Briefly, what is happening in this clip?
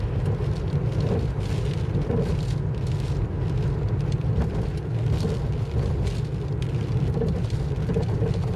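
Steady low rumble of a car driving on a wet road, engine and tyre noise heard from inside the cabin.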